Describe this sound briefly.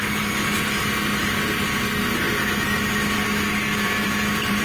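Stepper motor of a 3018 desktop CNC router whining steadily as the Y axis jogs back about 50 mm.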